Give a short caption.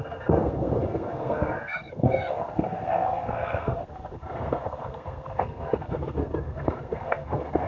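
Distant fireworks going off: irregular bangs and pops.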